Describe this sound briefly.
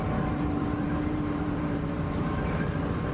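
Cabin noise of a 2006 Gillig hybrid transit bus on the move: a loud, steady drone from its Cummins ISB 5.9 L diesel and Allison EP40 hybrid drive.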